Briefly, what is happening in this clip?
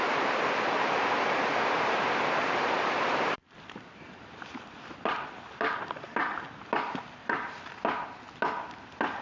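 River water rushing over a rock ledge.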